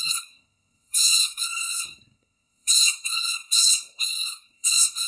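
Squeaky Peppa Pig toy figures squeezed by hand, giving short high squeaks in quick runs: one, then two, then four, then another run near the end.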